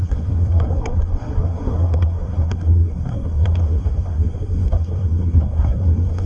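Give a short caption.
A mountain bike descending a dirt forest trail at speed, with frequent knocks and rattles over bumps, under a steady low rumble of wind on the camera's microphone.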